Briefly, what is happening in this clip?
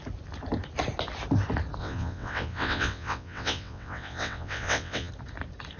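A black cat and two kittens eating from raised ceramic bowls.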